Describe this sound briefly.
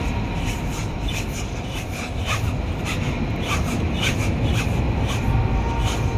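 Scattered light clicks and taps of a hand tool and small scooter parts being handled, over a steady low background rumble.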